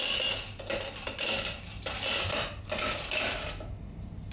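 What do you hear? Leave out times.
Ice cubes clattering and clinking as they are lifted with metal tongs from a glass ice bucket and dropped into a stainless steel cocktail shaker.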